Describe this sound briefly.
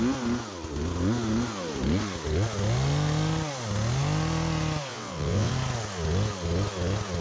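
Cordless electric chainsaw trimming brush.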